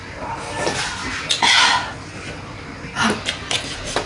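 A person drinking broth from a paper instant-noodle cup, with a loud slurp about one and a half seconds in. Near the end come several light clicks of chopsticks against the dishes.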